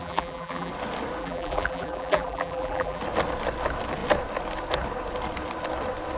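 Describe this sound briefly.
A small motor running steadily with a constant hum, over rustling noise, with scattered light clicks and knocks.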